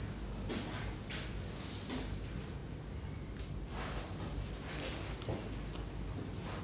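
Crickets trilling, a steady high-pitched tone that carries on without a break. A few soft steps and crunches on debris-covered tile floor sound here and there.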